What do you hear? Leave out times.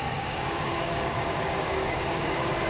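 Steady outdoor noise with a MARC commuter train approaching, getting gradually louder.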